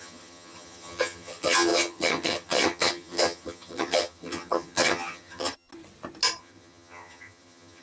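A steel spoon stirring a thick frying masala paste in an aluminium pressure-cooker pan, scraping and knocking against the metal a few times a second. The stirring starts about a second in and stops a little after two-thirds of the way through.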